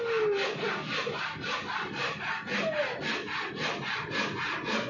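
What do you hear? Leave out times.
Hand saw cutting through a wooden board, back-and-forth strokes in a quick, even rhythm.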